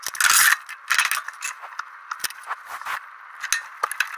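Kindling and split wood knocking and scraping as they are laid on the cast iron grate of a wood stove firebox: scattered clicks and rattles, with a louder scrape about half a second in.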